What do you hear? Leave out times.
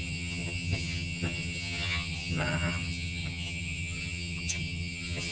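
Crickets chirping steadily in a high-pitched, pulsing chorus, with a few soft clicks of a metal spoon scraping young coconut flesh from its shell.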